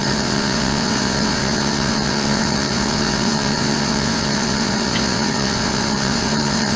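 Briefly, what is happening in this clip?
Small electric vacuum pump running steadily, a constant low hum as it pulls a vacuum on sealed steel drums.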